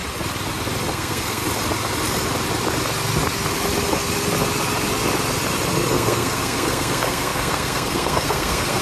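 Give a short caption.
Motorcycle engine running steadily at cruising speed, its note drifting slightly, under a constant rush of wind over the handlebar-mounted microphone.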